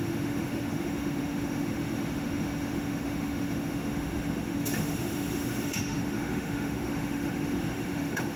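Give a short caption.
Ultra Optics lens hard-coating machine running with a steady mechanical hum and a few sharp clicks.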